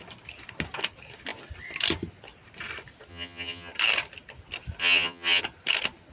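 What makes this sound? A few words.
ratchet wrench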